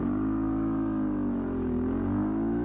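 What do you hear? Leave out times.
Honda Monkey's single-cylinder engine running at idle with a rapid, even putter.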